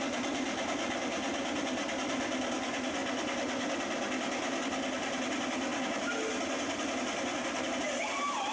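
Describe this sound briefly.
Steam traction engines running at a show, with a steady mix of machinery noise and background crowd chatter.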